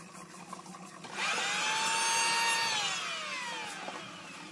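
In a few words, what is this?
power tool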